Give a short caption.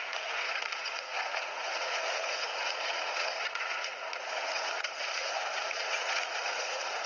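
Skateboard wheels rolling on concrete.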